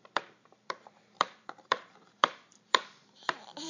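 A baby tapping a metal spoon: sharp clicks with a short ring, about two a second. Near the end the baby breaks into a giggle.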